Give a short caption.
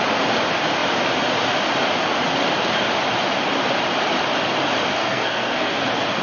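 Churning propeller wash from the departing S.S. Badger car ferry, rushing and swirling along the pier wall. It is a steady hiss that slowly fades as the wash settles.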